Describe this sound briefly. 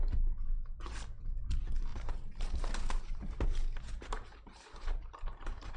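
Trading-card pack wrappers being torn open and crinkled, with cards clicking and rustling as they are flicked through by hand.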